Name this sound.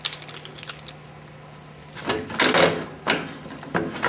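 handling noise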